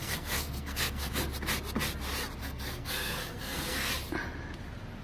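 Household scrub brush scrubbing a wet rubber tire sidewall in quick back-and-forth strokes, several a second. The scrubbing stops near the end.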